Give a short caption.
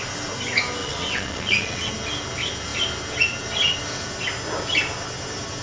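Budgerigar chirping.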